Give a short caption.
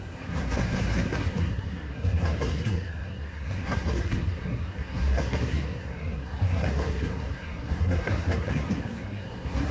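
Freight train of container wagons passing close by.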